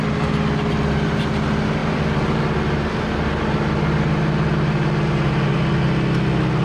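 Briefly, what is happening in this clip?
Lamborghini Champion tractor's diesel engine running under load while pulling a reversible plough.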